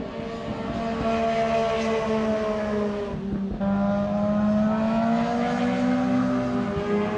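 A road vehicle's engine running loud and high in revs on the road below. Its pitch sinks slowly, drops out for a moment about three and a half seconds in, then climbs steadily again.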